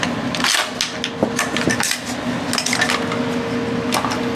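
Sharp metallic clicks and clacks of an AR-style 5.56 rifle's action being worked by hand, its charging handle and bolt drawn to extract a chambered cartridge. About a dozen separate clicks, the loudest about a second in, over a faint steady hum.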